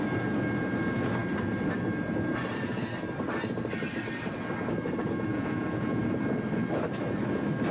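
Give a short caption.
Railroad cars, a former Conrail caboose and a loaded flatcar, rolling slowly over a grade crossing during a shove move: steel wheels rumbling and clacking over the rail joints, with a steady high tone ringing above the rumble.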